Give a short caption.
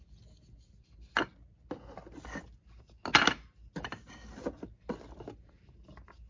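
Painted wooden balls and cups handled and knocking together: irregular single clacks and taps as balls are lifted out of cups and dropped onto the pile in a bowl.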